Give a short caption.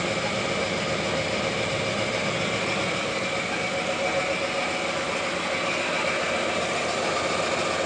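DoAll vertical bandsaw running steadily, its blade cutting into a rusty steel workpiece.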